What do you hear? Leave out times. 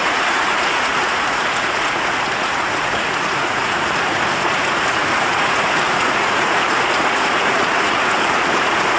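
A large audience applauding: dense, even clapping that holds steady throughout.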